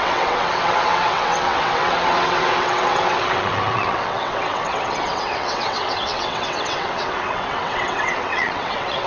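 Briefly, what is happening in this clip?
Steady outdoor background hum with small birds chirping and giving short high trills now and then.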